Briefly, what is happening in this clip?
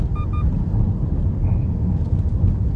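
Car engine and tyre noise heard from inside the cabin while driving slowly on a narrow paved road.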